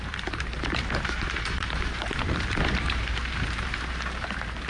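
Rain falling, with many close raindrops tapping sharply in quick, irregular succession.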